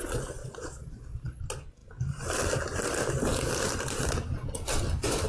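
A plastic bag crinkling and rustling as it is handled. It eases off for about a second partway through, with one click, then starts again, with a few sharper clicks near the end.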